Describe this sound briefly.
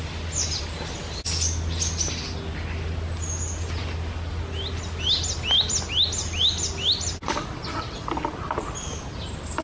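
Wild birds chirping and singing in woodland.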